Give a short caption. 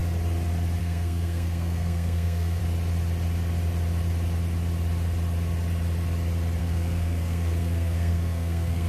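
Piper Cherokee Warrior's Lycoming O-320 four-cylinder engine and propeller droning steadily in flight, heard inside the cabin as a loud, even low hum with overtones.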